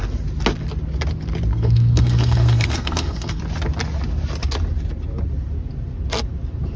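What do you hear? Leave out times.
Phone microphone rubbing and knocking against a blanket: a string of scrapes and sharp clicks, over the steady low rumble of the moving vehicle.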